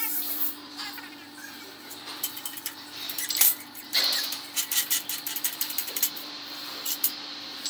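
Steel parts clinking as a connecting rod and mandrel are set on a support sleeve under a hydraulic shop press, then a loud sharp crack a little under three and a half seconds in as the old small-end bushing is pressed out, followed by lighter metallic clicks. A steady low hum runs underneath.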